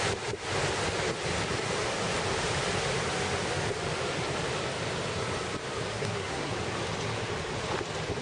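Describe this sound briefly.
Wind buffeting the microphone, a steady rushing noise.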